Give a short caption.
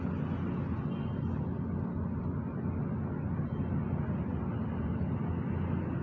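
Steady road traffic noise, heavy in the low end.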